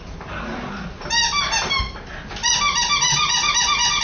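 Rubber squeaky dog toy being squeezed: a short burst of squeaks, then from about halfway a fast run of repeated squeaks, each swooping up and down in pitch.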